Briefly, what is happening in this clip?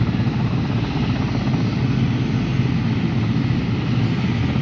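Mil Mi-17 military helicopter running with its twin turboshaft engines and main rotor turning: a steady, heavy rotor and turbine noise.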